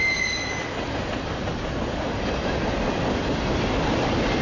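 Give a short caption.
Cars of a double-stack container train rolling past: a steady rumble and clatter of steel wheels on the rails.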